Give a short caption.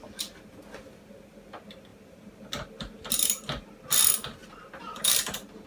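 Socket ratchet loosening a hydraulic disc brake caliper bolt.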